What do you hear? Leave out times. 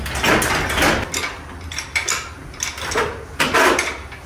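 Metal hand tools and engine parts clinking and clattering at irregular intervals, with a low hum coming and going underneath.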